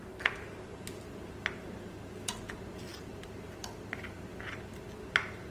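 Scattered light clicks and taps, roughly one every half second and irregular, as a plastic spatula scrapes ground shallot-and-garlic paste off a ceramic plate into an oiled nonstick pan, over a faint steady background noise.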